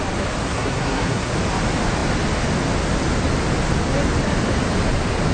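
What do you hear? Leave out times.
Ocean surf surging and breaking on the shore, a steady loud rushing noise.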